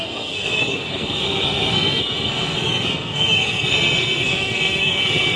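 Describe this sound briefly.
Many motorcycle and scooter engines running together in a slow-moving convoy, heard from among the riders.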